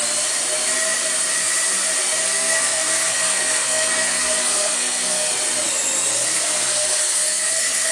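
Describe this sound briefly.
Blade Nano CP X micro RC helicopter in flight: its electric motors and spinning rotors give a steady high whine whose pitch wobbles slightly as the throttle and pitch are worked.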